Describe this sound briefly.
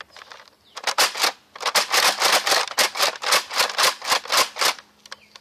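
Tek Recon toy blaster firing in rapid bursts of sharp clicks, several bursts in a row.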